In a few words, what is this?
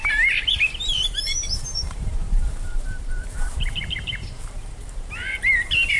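bird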